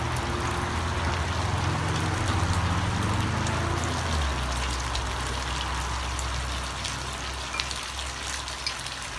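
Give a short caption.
Rice noodles and beef sizzling in a wok, a steady frying hiss.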